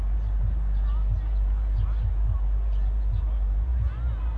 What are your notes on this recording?
one of my favourite places on Tempelhof revisited on a summer weekend evening. distant hum of thausands of people in the park, deep frequencies of a sound system all over the place. (SD702, Audio Technica BP4025)